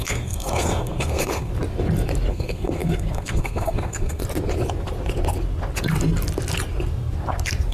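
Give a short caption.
Close-miked chewing and biting of food eaten by hand (fried brinjal, rice and mutton curry), with irregular crunches and mouth clicks, and fingers scraping across a ceramic plate.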